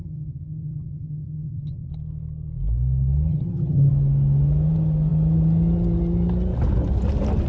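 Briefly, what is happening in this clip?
Jeep Cherokee engine running under load on a muddy off-road trail. The revs rise and fall several times.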